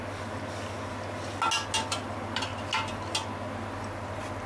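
A utensil clinks and knocks against the frying pan a handful of times while minced pork in broth is stirred, the strikes bunched in the middle. A steady low hum runs underneath.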